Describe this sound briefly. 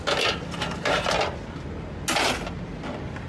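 Metal scraping and clanking as a knife pushes roasted mutton off long metal skewers into a large metal pot and the skewers are drawn out.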